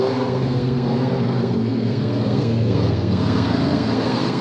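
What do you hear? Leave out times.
Several demolition-derby cars' engines running and revving together, their pitches rising and falling over one another as the cars accelerate and slow in the arena.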